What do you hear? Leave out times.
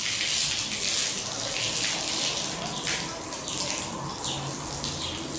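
Thin jet of water from a garden hose, hissing and spattering steadily onto a wet tiled floor.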